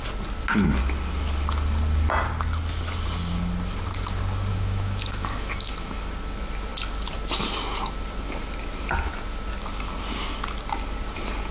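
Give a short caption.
Close-miked chewing of corned beef hash with fried potatoes: a run of small wet mouth clicks and smacks.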